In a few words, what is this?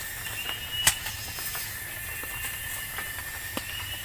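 rain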